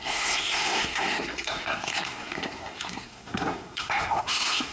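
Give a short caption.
Close-miked eating: chewing of braised pork belly and rice, with wooden chopsticks clicking and scraping against a ceramic rice bowl as rice is shoveled into the mouth. There are many short clicks and a few brief scraping or slurping noises.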